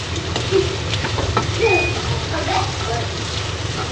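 Chopped almonds, raisins and other dry fruits sizzling lightly in ghee in a non-stick wok, stirred and scraped with a wooden spatula, with scattered light clicks of the nuts against the pan.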